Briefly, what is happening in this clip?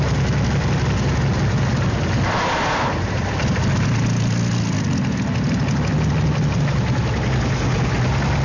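Modified pulling tractor's engine running at low revs.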